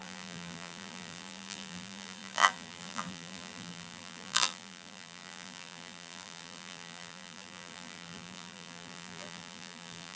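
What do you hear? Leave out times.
Beaten egg frying in a nonstick pan with a steady, gentle crackling sizzle.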